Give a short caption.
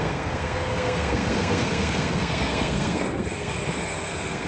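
Electric multiple-unit trains running at a station platform.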